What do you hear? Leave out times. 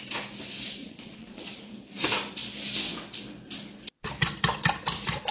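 A fork beating raw eggs in a ceramic bowl.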